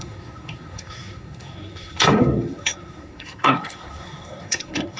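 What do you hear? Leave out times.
Wrench being worked in short strokes on a front brake caliper, giving irregular ratchet-like clicks and metal clinks as the caliper piston is pressed back into its bore.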